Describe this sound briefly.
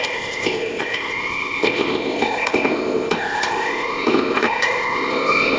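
Lure-coursing machine's motor revving in repeated pulses, the pitch rising with each burst.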